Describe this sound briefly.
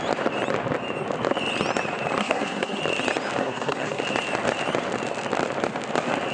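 New Year's fireworks going off in many places at once: a dense, unbroken crackle of firecrackers and bangs from rockets and ground fountains.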